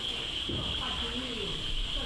牡丹路222號, Mudan Township - In aboriginal tribal streets
Traffic sound, In aboriginal tribal streets, Insect cry, Frog croak
Pingtung County, Taiwan